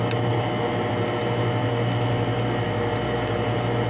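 Steady low hum with an even background hiss, and a few faint clicks.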